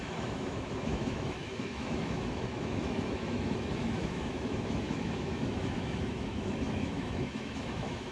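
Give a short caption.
LHB coaches of the Tejas Rajdhani Express rolling past on the adjacent track at close range. It is a continuous rumble of steel wheels on rail with clickety-clack over the rail joints.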